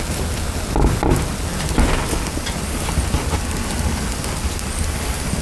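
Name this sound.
wood fire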